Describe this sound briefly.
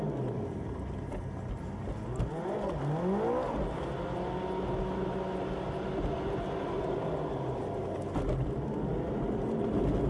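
Car engine and road noise heard from inside the cabin while driving, the engine pitch shifting with speed and gear changes.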